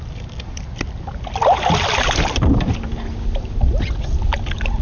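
A catfish splashing and thrashing at the water's surface for about a second as it is grabbed with a fish gripper and lifted beside the boat, followed by a few light knocks.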